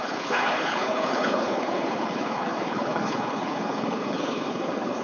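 Steady outdoor background noise, with a short high-pitched call about half a second in that lasts about a second.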